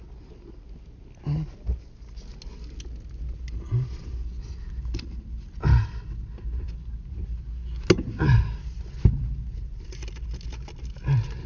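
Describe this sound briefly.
Gloved hands fitting a shielded rubber coupling onto 4-inch ABS plastic sewer pipe: scattered knocks, scrapes and rubbing of rubber and plastic.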